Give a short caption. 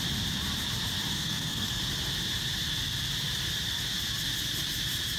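Steady chorus of insects, a continuous high-pitched drone that holds unbroken throughout, with a low rumble underneath.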